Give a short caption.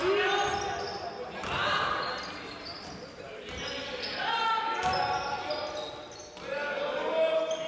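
Basketball dribbled and bouncing on an indoor court during play, with repeated knocks, under the shouts of players and spectators, all echoing in a large sports hall.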